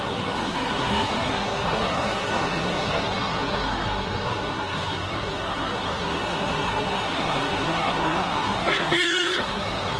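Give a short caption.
Truck horns sounding over the steady running of truck engines.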